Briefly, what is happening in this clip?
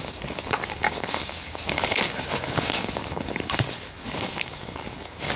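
Cotton thread for eyebrow threading being handled and pulled taut close to the microphone: irregular rustling and crinkling with scattered sharp ticks.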